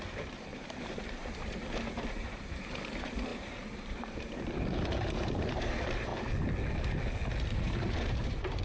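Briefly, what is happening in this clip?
Pivot Switchblade mountain bike descending a dry dirt trail at speed: tyres rolling and chattering over the ground, with wind buffeting the camera microphone.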